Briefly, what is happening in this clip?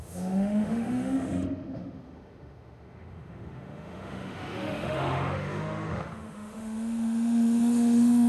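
Lamborghini supercar engines, the V12 of an Aventador among them, revving and accelerating in separate bursts.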